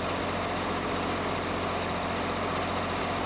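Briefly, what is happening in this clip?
Swaraj 735 tractor's diesel engine running steadily at an even speed, with no revving.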